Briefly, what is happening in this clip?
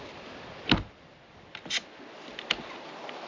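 Tinted acrylic deck hatch on a sailing catamaran being shut.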